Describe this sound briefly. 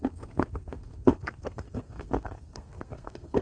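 Close-up chewing of dry, crumbly chalk-like chunks.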